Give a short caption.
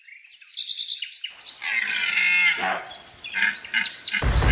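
Birds chirping and calling.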